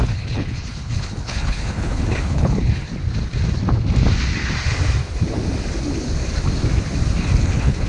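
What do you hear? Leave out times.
Wind buffeting the microphone of a skier's camera as it moves downhill, with skis hissing and scraping over packed snow and several sharper edge scrapes as the skier turns.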